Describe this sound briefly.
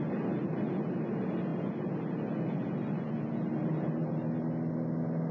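Light airplane heard from inside the cockpit as it slows toward a stall: steady engine noise under rushing wind noise.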